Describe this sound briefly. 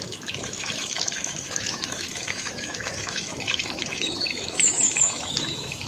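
Masala-coated whole goat head deep-frying in hot oil in an iron kadai: a steady sizzle thick with small crackles and pops.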